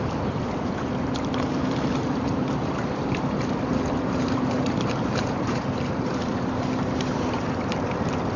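Engine of a small general cargo ship running steadily as she passes close by: a steady low hum over wind on the microphone, with scattered faint ticks.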